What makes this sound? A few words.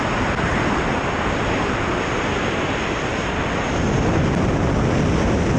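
wind noise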